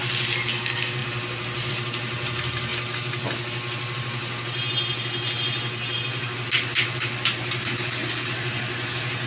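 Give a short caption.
Plastic packaging and bubble wrap crinkling and rustling in short bouts as a cardboard box of wet wipes is handled, with a few sharp clicks among them, over a steady low hum.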